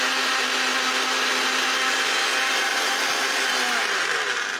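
1200-watt electric blender motor running steadily at speed with its juicer jar, blending cut fruit with water into juice. About four seconds in it is switched off and the motor winds down, its hum falling in pitch.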